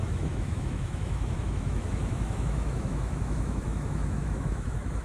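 Steady wind buffeting the microphone on the open deck of a moving river boat, with water rushing past the hull and wake.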